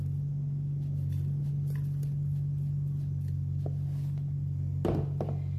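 Steady low hum with faint kitchen handling noises, then one sharp knock about five seconds in as a plastic ice cube tray is handled.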